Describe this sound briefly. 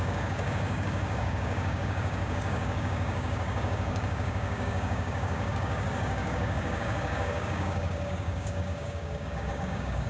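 Isuzu Erga city bus engine running with a steady low hum under road and cabin noise.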